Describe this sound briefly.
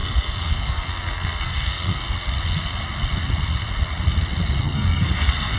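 John Deere 6930 tractor's six-cylinder diesel engine running steadily under load while pulling a Marsk Stig cultivator, with a steady high whine over the low engine drone. It grows slowly louder as the tractor comes closer.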